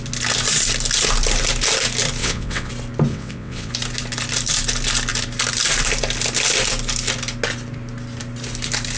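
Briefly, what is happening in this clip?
Foil trading-card pack wrappers crinkling in several bursts as they are handled and torn open.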